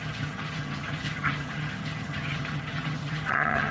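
Steady hiss and low hum of an old film soundtrack, with a brief loud call in a man's voice near the end.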